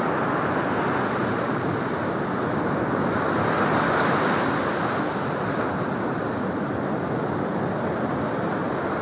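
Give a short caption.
Pacific Ocean surf breaking and washing up a sandy beach around rocks as a steady rushing noise.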